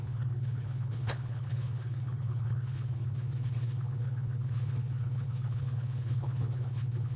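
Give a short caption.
Steady low mechanical hum.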